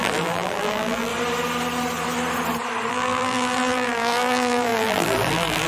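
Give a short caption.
Rally car engine revving hard up and down again and again as it is driven, with tire squeal.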